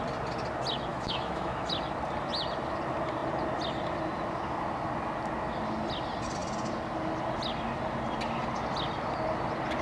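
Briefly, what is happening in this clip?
Outdoor ambience: a steady background hum with a bird calling over it in short, high, downward-sliding chirps, repeated many times through most of the stretch.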